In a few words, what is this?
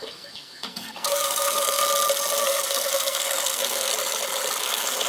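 running tap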